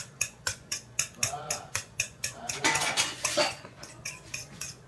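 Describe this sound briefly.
Eggs being beaten by hand with a utensil in a plastic bowl.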